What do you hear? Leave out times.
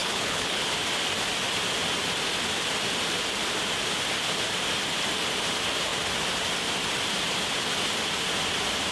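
Small waterfall cascading down a rocky brook: a steady rush of falling, splashing water.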